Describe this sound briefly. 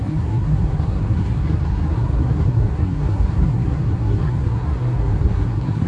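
Induced-draft gas furnace with NOx rods running steadily in its first minute of firing: the inducer fan and burner flames give an even, mostly low-pitched noise.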